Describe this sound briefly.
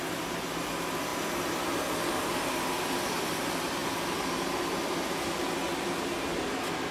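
Steady mechanical hum and hiss with a low drone, unchanging throughout.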